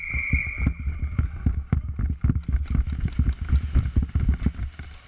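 Dense, irregular thumping and rumble from a jostled, body-worn action camera as its wearer moves quickly, fading near the end. A steady high-pitched tone sounds at the start and stops about half a second in.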